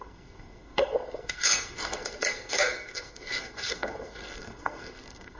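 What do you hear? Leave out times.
Glass mason jars, a ladle in a pot, a plastic canning funnel and metal jar lids and rings clinking and knocking as hot sauce is jarred for canning. A few light clicks come first.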